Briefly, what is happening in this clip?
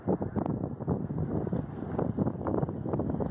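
Wind buffeting the microphone in uneven gusts, a rumbling noise with many irregular thumps.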